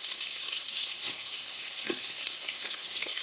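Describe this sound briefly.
Slices of sausage sizzling steadily in oil in a hot frying pan, with occasional short clicks and pops.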